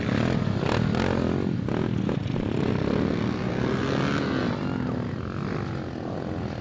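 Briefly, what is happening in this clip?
Enduro dirt bike engines running and revving on track, several engine notes overlapping as their pitch rises and falls.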